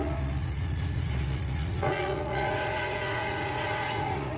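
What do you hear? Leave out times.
A passenger train's diesel locomotive sounds its multi-chime air horn in three long blasts as it passes close by at speed, over the low rumble of the engine and the rolling coaches.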